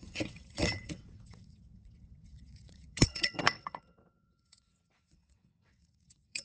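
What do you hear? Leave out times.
Small metal carburetor parts clinking against a stainless steel parts tray and the workbench. The sharp clinks ring briefly and come in a few clusters.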